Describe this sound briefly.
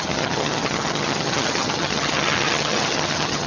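Steady rush of wind on the microphone of a moving motorcycle, with the bike's engine running underneath.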